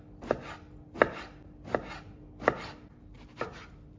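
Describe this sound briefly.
Kitchen knife chopping eggplant flesh into cubes on a wooden cutting board.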